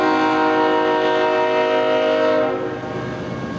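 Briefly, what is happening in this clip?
Diesel locomotive approaching and sounding its multi-chime air horn in the grade-crossing pattern.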